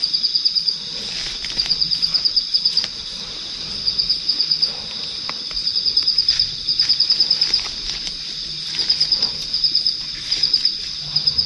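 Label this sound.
insects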